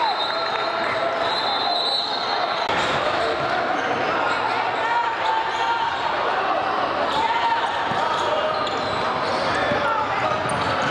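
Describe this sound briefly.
Sound of a basketball game in a large gym: overlapping voices of players and spectators calling out, the ball bouncing on the hardwood, and several short high sneaker squeaks on the court.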